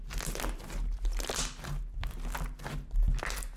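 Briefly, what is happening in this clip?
Hands kneading, squeezing and pressing a lump of clear slime mixed with makeup and glitter, making a quick run of sticky crackles and pops.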